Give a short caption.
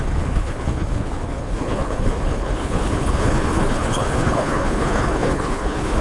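Wind buffeting the microphone over the road noise of a moving TVS Apache RTR 160 motorcycle. It is a steady, deep rush with no clear engine note.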